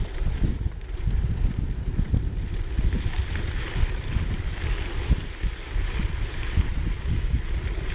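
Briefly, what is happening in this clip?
Heavy wind buffeting on a GoPro's microphone at riding speed, with the steady hiss and rumble of gravel-bike tyres rolling over a dirt-and-gravel road.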